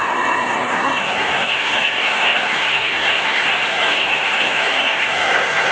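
A Virgin Class 390 Pendolino electric train passes at speed: a loud rush of wheels and air on the rails, with a run of short, falling high whines as the carriages go by.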